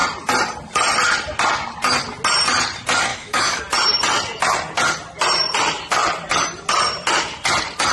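Four sledgehammers striking the top of a wooden stake in quick rotation, driving it into the ground: a steady run of sharp, evenly spaced blows, about two or three a second.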